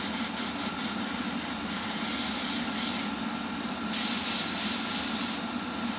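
Spray booth extractor fan running with a steady hum. Over it, a Harder & Steenbeck Evolution airbrush running at 25 PSI hisses in bursts as paint is sprayed: once about two seconds in, and again for about a second and a half from about four seconds in.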